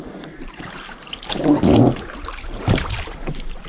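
Casting net being hauled up by hand over a boat's side, with water splashing and dripping off the net and rope. There is one louder low bump about two seconds in and a few sharper knocks after it.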